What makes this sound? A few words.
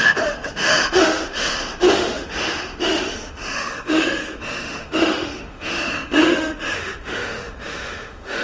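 breathing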